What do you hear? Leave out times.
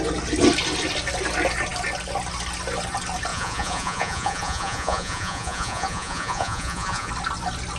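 1978 VHP toilet flushing.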